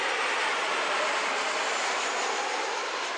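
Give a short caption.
Ryanair Boeing 737 jet airliner on final approach passing low overhead.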